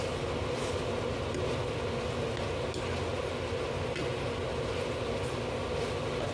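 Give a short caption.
Tteokbokki simmering and sizzling in a frying pan as it is stirred with a spatula, which taps against the pan now and then, over the steady hum of a kitchen extractor fan.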